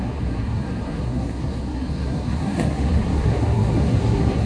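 Road traffic noise: a steady low rumble of vehicle engines that grows slightly louder.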